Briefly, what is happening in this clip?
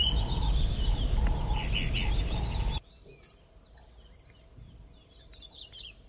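Outdoor bush ambience with birds calling.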